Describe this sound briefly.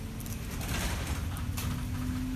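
Alexander Dennis Enviro200 single-deck bus under way, heard from inside the saloon by the front doors: a steady low engine and road rumble.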